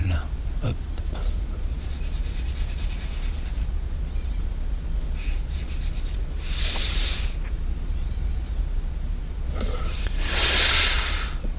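Two breathy exhalations close to the microphone, the louder one near the end, over a steady low electrical hum. There is a brief mutter at the start and stretches of faint rapid ticking in between.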